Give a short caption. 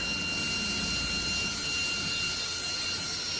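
Rotary friction welding machine welding a T-head onto a rebar: the spindle runs with a steady high whine and low hum.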